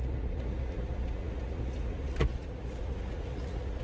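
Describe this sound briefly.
Steady low rumble of a car driving, engine and road noise heard inside the cabin.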